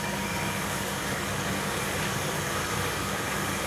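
Steady mechanical hum and hiss, unchanging throughout.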